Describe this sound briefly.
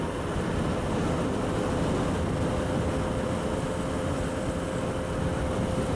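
Motorcycle riding along at steady speed, heard from an onboard camera: engine running under wind noise.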